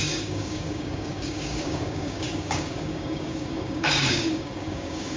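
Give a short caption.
Long-handled metal peel scraping and clattering in a sangak oven's bed of hot pebbles.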